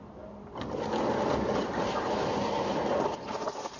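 Roll-up rear door of a box truck rattling as it is rolled open, a steady clattering rush of about two and a half seconds that starts just under a second in.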